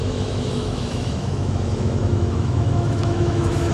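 An engine running steadily: a continuous low drone with no change in speed.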